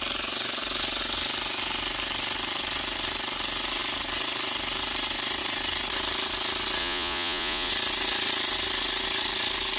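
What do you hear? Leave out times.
Mini 12 V tyre-inflator air compressor running with its casing off, the DC motor and plastic gear driving the piston pump: loud and steady, working again after its repair.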